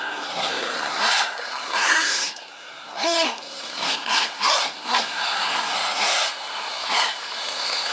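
Small nitro engine of a 1/8-scale TNX5.2R RC monster truck revving in short throttle blips. It rises sharply in pitch and drops back about ten times, idling low in between.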